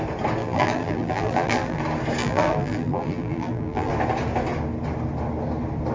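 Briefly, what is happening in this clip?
Pedestal spot welder humming steadily while a stainless steel gas stove frame is shifted between its electrodes, with frequent clicks and clanks of the sheet metal.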